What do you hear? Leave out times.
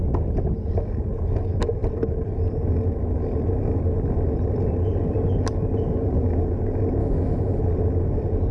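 Wind rushing over a bicycle-mounted action camera's microphone, with tyre and road rumble from the moving bike: a loud, steady low rush. A few sharp ticks from the bike rattling over the road surface.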